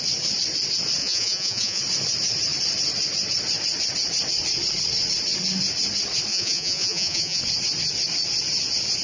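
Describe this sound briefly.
Cicadas singing in a steady chorus of rapid, high buzzing pulses.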